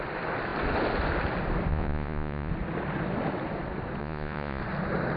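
Steady rushing of wind and small waves washing onto a sandy beach, coming in suddenly at the start and holding level.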